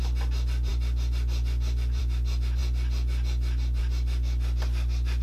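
Rapid, rhythmic breathing through the nose at an even pace, during an arms-raised breathing exercise, over a steady low hum.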